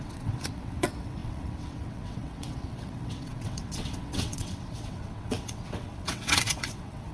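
Kitchen scissors clicking and a small seasoning packet rustling as it is cut and emptied over a bowl of instant noodles, with a louder crinkle near the end.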